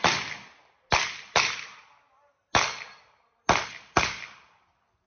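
Pistol fire in a practical-shooting course of fire: seven sharp shots, mostly in quick pairs (double taps on each target) with one single shot in between, each ringing off the surrounding concrete walls.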